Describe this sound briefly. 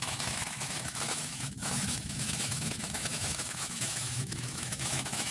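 Clear plastic toy packaging bag crinkling and crackling continuously as it is handled and opened by hand.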